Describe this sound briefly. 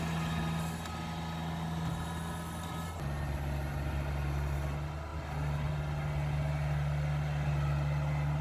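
Tracked rice combine harvester's engine running without a break as the machine works through deep mud, its note shifting a few times.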